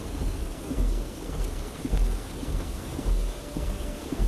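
Torrential rain drumming on a car's windshield and roof, heard from inside the cabin, with a deep rumble swelling about once a second.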